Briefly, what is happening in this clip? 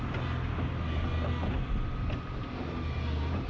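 Volvo tracked excavator's diesel engine running steadily under load.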